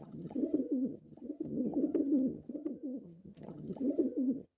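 Rock pigeon cooing: a series of low coos, each rising and falling in pitch, stopping just before the end.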